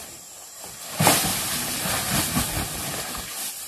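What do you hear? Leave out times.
Scattered sharp knocks of a hammer and machete working wooden planks, with chickens clucking and calling now and then.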